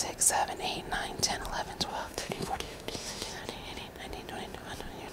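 A woman counting crochet stitches in a whisper under her breath, soft quick syllables that fade quieter in the second half.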